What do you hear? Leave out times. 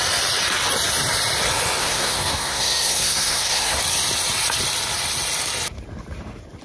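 Bacon and vegetables sizzling and steaming in a cast-iron Dutch oven set on a campfire: a steady, loud hiss.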